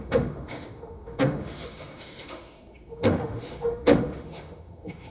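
Door glass and its metal channel knocking against the inside of a 1949 Chevrolet pickup's steel door as the glass is turned and worked out by hand: a handful of short, dull knocks, the loudest two a little past two and a half and three and a half seconds in.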